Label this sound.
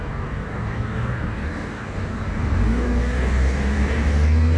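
car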